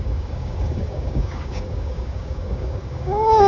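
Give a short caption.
Chihuahua puppy snoring in its sleep.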